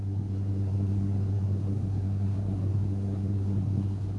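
Cabin noise of an ATR 72-600 turboprop in cruise: a loud, steady drone from its twin propellers and engines, with a strong low hum and a few fainter overtones over a haze of airflow noise. It swells up over the first second and fades down near the end.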